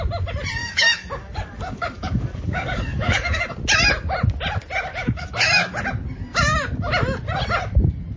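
A flock of laughing gulls calling over and over, short overlapping squawks and cackling calls, with a brief lull near the end.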